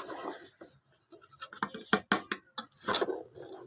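A metal spoon scraping and clicking against the inside of an aluminium pot as cooked aloo pulao rice is turned over, in short irregular strokes with gaps between them.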